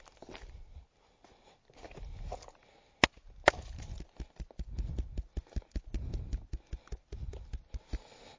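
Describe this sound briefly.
Hands massaging bare skin: rubbing and handling noise.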